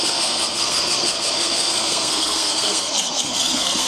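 DeWalt DCD709 cordless drill on low gear (speed 1), boring a 30 mm wood auger bit into a thick block of timber: a steady motor whine over the noise of the bit chewing through the wood.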